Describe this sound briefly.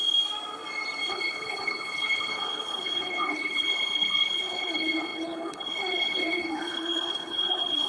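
Steel wheels of a CLRV (Canadian Light Rail Vehicle) streetcar squealing as it rounds the curved track of a turning loop.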